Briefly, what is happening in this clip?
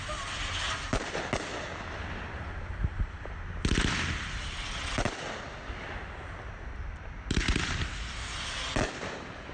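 Consumer aerial fireworks going off.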